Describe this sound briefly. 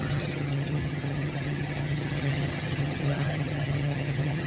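Engine and road noise of a moving car heard from inside the cabin: a steady low drone.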